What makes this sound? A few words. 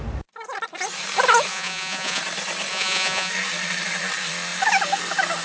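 hand mixer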